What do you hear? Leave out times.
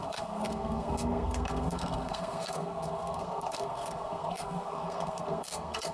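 Irregular small clicks, taps and scrapes of a screwdriver and hands working screws and parts out of the Amstrad CPC464's plastic case.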